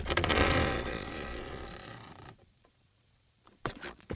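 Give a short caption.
Hooves clopping and feet tramping on hard ground.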